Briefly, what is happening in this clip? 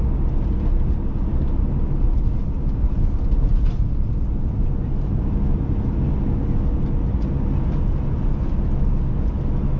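Steady low rumble of a car's engine and tyres on the road, heard from inside the moving car, with a faint constant hum.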